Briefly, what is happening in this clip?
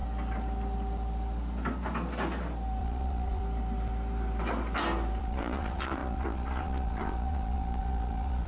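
Hitachi EX120 long-arm excavator's diesel engine running steadily under load, with a whine that comes and goes as the arm moves. Sharp knocks and clanks sound now and then, about ten in all, as the bucket works through banana trunks and brush.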